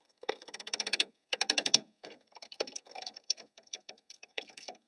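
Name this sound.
hand tool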